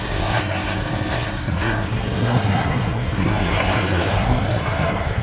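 Boeing 737 airliner's jet engines on the landing roll just after touchdown: a steady, loud rumble and rush that swells a little midway, with wind buffeting the microphone.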